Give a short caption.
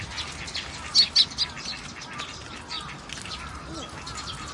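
Birds chirping, many short high chirps scattered irregularly over a low steady background rumble.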